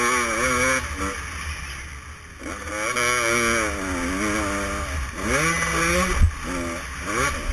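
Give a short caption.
Motocross dirt bike engine revving up and down over and over as it is ridden hard around a dirt track.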